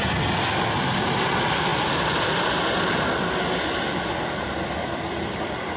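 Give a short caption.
Airbus A320neo with Pratt & Whitney PW1100G geared turbofan engines landing.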